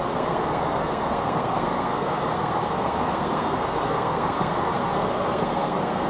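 Steady low rumble of a London Midland electric multiple unit running slowly through the station, blended with the station's echoing background noise, with no horn or clear individual clanks.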